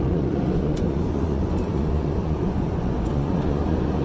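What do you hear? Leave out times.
Airbus A320 cabin noise in flight: a steady low rumble of engines and airflow heard from a window seat, with a few faint clicks.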